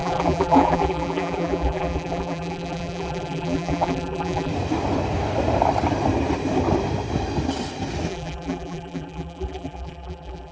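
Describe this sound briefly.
ICF passenger coaches of an express train rolling past close by, their wheels clattering over the rail joints.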